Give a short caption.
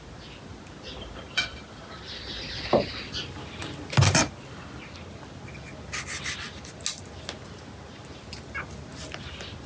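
Kitchen knife cutting tomato and green peppers on a wooden chopping board.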